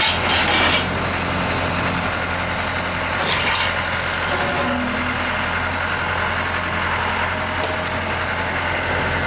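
Daewoo S55 V mini excavator's diesel engine idling steadily, with brief hissing noises near the start and about three and a half seconds in.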